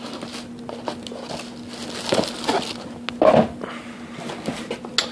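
Clear plastic bag crinkling and rustling as it is handled and opened, in uneven bursts, loudest about halfway through.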